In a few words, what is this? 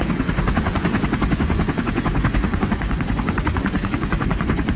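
helicopter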